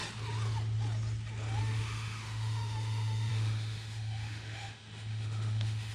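Axial SCX10 III RC crawler's electric motor and gear drivetrain whirring as the truck crawls slowly over roots on 2S power, a steady low hum that swells and dips with the throttle.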